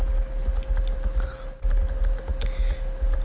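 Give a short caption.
Computer keyboard keys being tapped in an irregular run of clicks, with low thumps and a faint steady hum underneath.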